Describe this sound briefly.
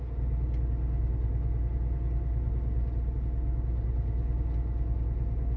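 Semi truck's diesel engine and road noise heard from inside the cab while driving on the highway.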